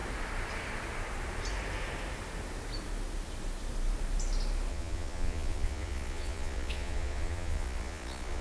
Hayange, France - Old dog and the old mine
Near to the Gargan mine in Hayange, an old but still nasty dog is barking. Lorraine area is so welcoming everytime we go here ! At the end of the recording, a goshawk is hunting crows.